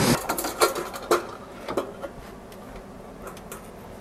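A steady hiss cuts off abruptly a third of a second in, then faint scattered clicks and light metallic taps as stainless steel colanders and bowls are handled in a cabinet.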